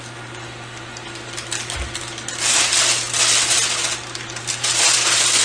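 Candy packaging crinkling and rustling as it is handled, in irregular rustles from about two and a half seconds in, over a steady low hum. A soft thump comes just before the rustling starts.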